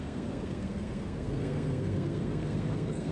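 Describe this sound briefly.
Steady street traffic noise, with motor vehicle engines running.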